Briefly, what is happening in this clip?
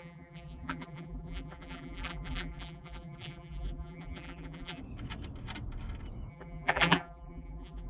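Ratchet wrench clicking in short irregular runs while 10 mm bolts holding the wiring at the Prius inverter are undone.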